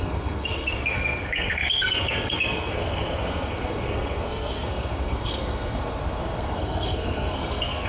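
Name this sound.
bulbul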